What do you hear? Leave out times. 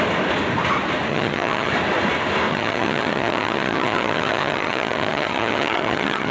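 Freight cars rolling past close by: a steady rumble of steel wheels on the rails, with the clatter of wheels over the rail joints.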